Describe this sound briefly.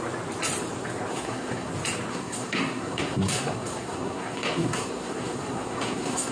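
Wooden rolling pin rolling out puri dough on a marble counter: irregular light clicks and knocks.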